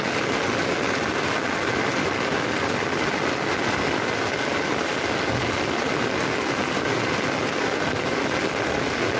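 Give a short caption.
Steady monsoon rain falling on a flooded street.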